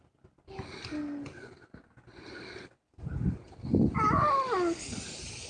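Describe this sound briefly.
A toddler's voice: faint babbling.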